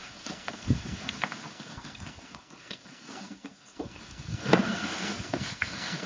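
Handling noise as a clear plastic hose and a plastic jerrycan are moved about on deck, with a knock about half a second in and a louder one about four and a half seconds in, over a steady hiss of wind.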